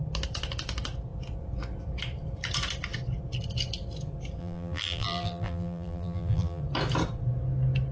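Small hard objects being handled, clicking and tapping in irregular clusters. Two sharp clinks about four and a half seconds in are the loudest, the second leaving a brief ring. A short clattering rattle follows about six and a half seconds in.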